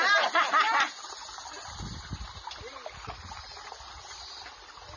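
Steady hiss of a rocky mountain stream running, with a short, loud burst of a person's voice in the first second and a low rumble on the microphone after it.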